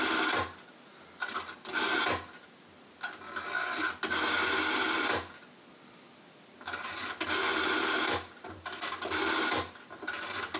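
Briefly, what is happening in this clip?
Rotary dial of a black Ericsson Etelco Bakelite telephone being dialed digit after digit: a short burst of sound with each turn and return of the dial, about ten in a row with brief pauses between them.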